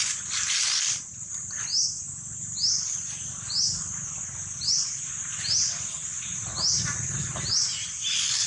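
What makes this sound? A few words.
insects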